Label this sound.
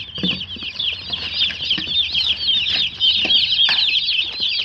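chick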